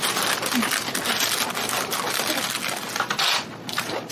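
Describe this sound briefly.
Paper sandwich wrappers being folded around sandwiches.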